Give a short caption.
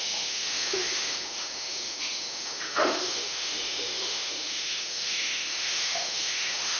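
Water spraying steadily from a handheld shower head over a wet cat sitting in a plastic basin, the rinse stage of its bath.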